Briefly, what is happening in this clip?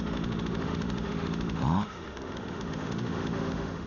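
ESP 30.5 ported two-stroke engine of an HPI Baja buggy, on the last tank of its run-in, running at a steady fast idle.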